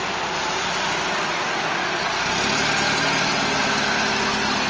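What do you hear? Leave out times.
Komatsu LPG forklift engine running as the truck drives with a load of concrete blocks.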